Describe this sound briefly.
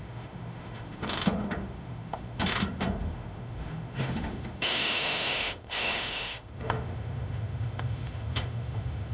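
Scattered clicks and knocks of hand tools and metal hardware.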